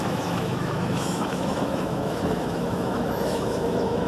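An engine running steadily, an even hum with a fast throb underneath that holds without revving.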